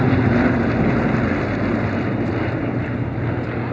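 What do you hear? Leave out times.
Several Hawker Hurricanes' Rolls-Royce Merlin V12 engines droning as the formation flies past.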